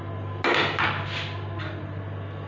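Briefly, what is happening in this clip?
Kitchen utensils clinking and knocking now and then over a steady low hum.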